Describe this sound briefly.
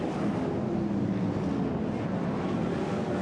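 Several winged sprint cars racing past on a dirt oval, their engines loud and continuous under throttle.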